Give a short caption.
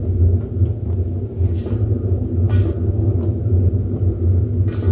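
Pottery wheel motor running with a steady low hum.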